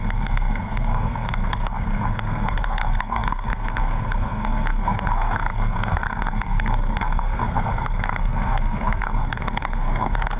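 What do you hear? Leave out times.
Polaris RZR 800 side-by-side running steadily on a fast downhill run, heard from a camera on its hood. The engine and drivetrain make a constant drone under a dense clatter of small knocks from the rough track.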